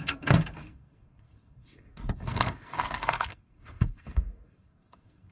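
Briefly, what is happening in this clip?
Thin sheet-metal roof flashing being handled and pressed into place: irregular thunks, rubbing and scraping of the metal.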